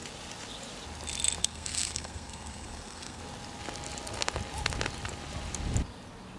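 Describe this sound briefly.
Metal clanks and knocks from a cast-iron wood stove being tended.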